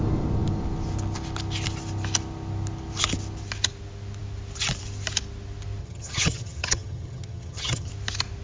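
Trading cards slid off a hand-held stack one at a time, each giving a short sharp papery flick, about ten in all at roughly one a second.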